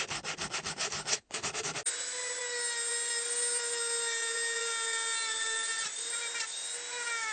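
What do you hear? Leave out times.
Sandpaper rubbing back and forth in rapid strokes on the bare metal body of a McLaren P1 scale model.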